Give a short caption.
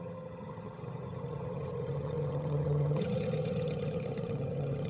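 The Ferrari 430 Scuderia Spider 16M's 4.3-litre V8, breathing through a Capristo muffler and catalytic converters, drops from a rev into a steady idle heard at the tailpipes.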